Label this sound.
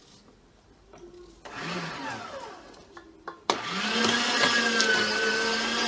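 meat grinder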